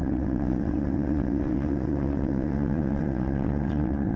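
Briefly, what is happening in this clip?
Yamaha MT-07's parallel-twin engine running steadily at cruising speed, mixed with wind and road noise.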